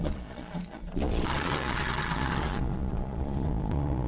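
Van's RV-8's 180 hp four-cylinder Lycoming engine and propeller running steadily at low power, growing louder about a second in. A hiss sits over it for about a second in the middle.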